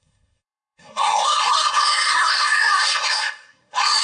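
Black French bulldog giving two long, high-pitched howls. The first lasts over two seconds, and the second starts near the end.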